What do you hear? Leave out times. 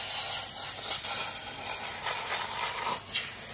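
Hose-fed spray gun hissing in long bursts over a large wooden burl.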